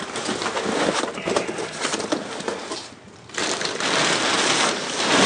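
Rustling and crinkling of clutter being handled and moved, with scattered small clicks; it stops briefly about three seconds in, then carries on.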